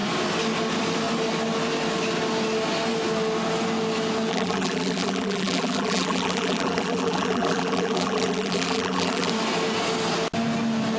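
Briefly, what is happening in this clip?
Multirotor drone's propellers and motors humming steadily at a constant pitch, heard from the drone itself.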